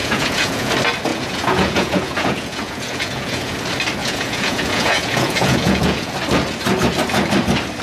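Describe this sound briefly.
Kue-Ken rock crushing plant running.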